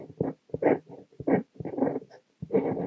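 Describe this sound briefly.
Fine-nib fountain pen scratching across notebook paper, writing Korean characters in a run of short strokes with brief pauses between them.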